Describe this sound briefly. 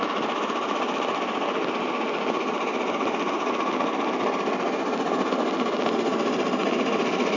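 Steam locomotive 60163 Tornado, a three-cylinder Peppercorn A1 Pacific, working hard uphill with a train. Its exhaust beat grows steadily louder as it approaches.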